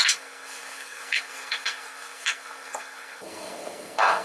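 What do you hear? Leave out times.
Glass storage jars being set down on wooden shelves and against one another: about a dozen sharp clinks and knocks at uneven intervals.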